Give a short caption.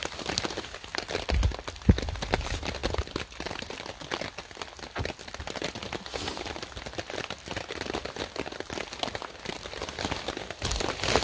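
Rain and meltwater dripping onto the woodland floor and a tarp, a dense patter of small drips.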